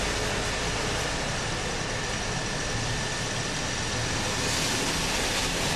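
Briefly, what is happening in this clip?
Steady background hiss with a low hum and a faint steady high-pitched tone.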